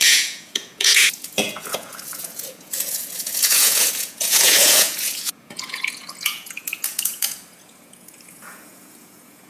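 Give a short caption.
A quick run of sharp clicks as pepper is added over a pan of simmering red fish-cake broth.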